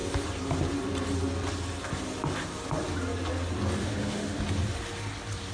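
Chopped pineapple cooking down in sugar syrup in a nonstick wok, sizzling steadily while a wooden spoon stirs and scrapes through it, with a few sharp knocks of the spoon against the pan. The syrup is reducing toward dry as the filling is stirred often.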